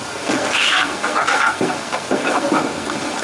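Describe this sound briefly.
A silicone spatula stirring thick cream-of-chicken-soup gravy in a metal saucepan: soft, irregular scrapes and clicks against the pan.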